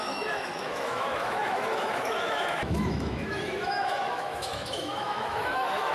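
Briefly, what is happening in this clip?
Live game sound of basketball: the ball bouncing on the court amid players' and spectators' voices, echoing in a large sports hall.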